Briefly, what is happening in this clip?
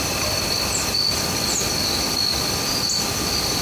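Steady insect chorus: a continuous high, finely pulsing trill.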